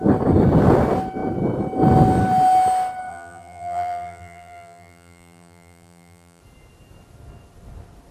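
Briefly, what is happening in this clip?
Electric motor of a foam RC Sukhoi Su-35 parkjet in flight.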